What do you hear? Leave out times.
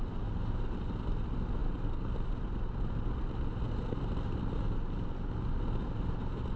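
Ride sound of a 2021 Honda Rebel 1100 DCT, its 1084 cc parallel-twin engine running steadily at road speed, mixed with wind rushing over the helmet-mounted microphone.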